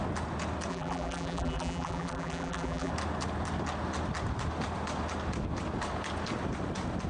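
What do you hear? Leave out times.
Trotting horse's hooves clip-clopping on a wet tarmac road in a quick, even rhythm while it pulls a racing sulky, over the steady low hum of a vehicle engine.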